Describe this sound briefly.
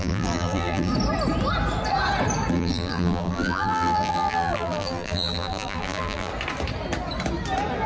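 A basketball bouncing on a gym's hardwood floor during a game, with players and spectators calling out across the hall.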